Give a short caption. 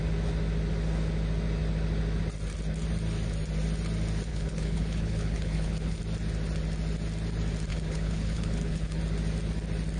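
Diesel engine-driven pipeline welder (Lincoln Pipeliner 200D) running steadily under load.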